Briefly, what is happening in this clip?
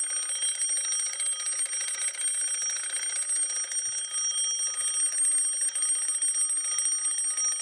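1920s Junghans mechanical alarm clock ringing: its hammer strikes rapidly and continuously on the single domed metal bell on top, giving a steady, unbroken ring.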